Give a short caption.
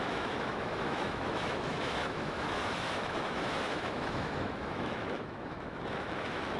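Airflow rushing over a radio-controlled model plane in flight.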